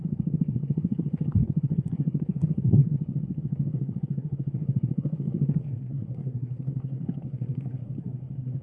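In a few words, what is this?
engine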